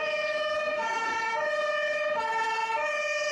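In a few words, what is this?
siren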